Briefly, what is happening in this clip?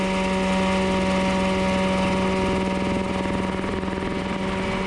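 Mirocopter SCH-2A coaxial ultralight helicopter in level cruise flight: engine and rotors make a loud, steady drone that holds one pitch throughout.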